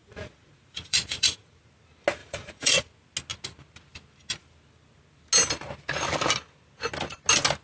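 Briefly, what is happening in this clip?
Metal hand tools, air-brake tubing and fittings clinking and scraping as they are handled and worked, in irregular bursts of clicks and rubs with short pauses between and a few sharper metallic knocks.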